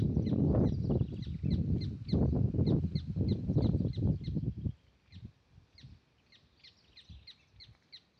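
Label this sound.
bird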